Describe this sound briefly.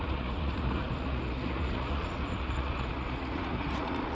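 Steady wind rush buffeting the microphone, with a low rolling rumble, as a mountain bike moves at speed along a trail.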